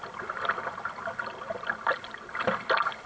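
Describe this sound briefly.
Double-bladed kayak paddle strokes dipping into the water, with splashes against the kayak's bow over a steady lapping of water.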